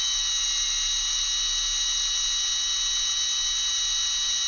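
Handheld power drill running steadily with a high whine, its twist bit drilling out a rivet in a diecast metal toy body.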